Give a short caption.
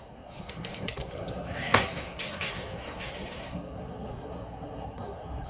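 Tire plug insertion tool being forced and worked back and forth into a tire puncture: scattered small clicks and scrapes of metal against tread rubber.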